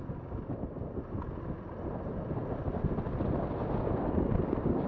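A motorcycle riding through town at low speed, with its engine running and wind buffeting the microphone. The rumble grows steadily louder as the bike speeds up.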